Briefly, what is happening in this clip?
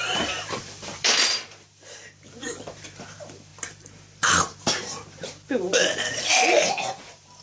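A man gagging, coughing and belching in separate bouts with short pauses between.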